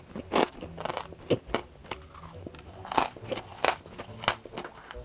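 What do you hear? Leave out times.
Crunching bites and chewing of a crisp blue meringue cookie.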